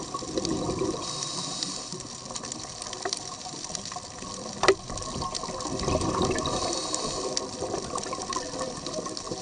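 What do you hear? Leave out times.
Scuba diver's breathing underwater.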